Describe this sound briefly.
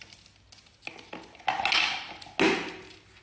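A lovebird knocking about on a tabletop among a metal toy and a wire cage: irregular taps, clicks and clattering knocks, with a few louder clusters of clatter.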